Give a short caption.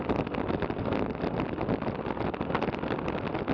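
Steady wind rushing over the microphone of a bike-mounted action camera at about 40 km/h, mixed with the hiss of road tyres on asphalt.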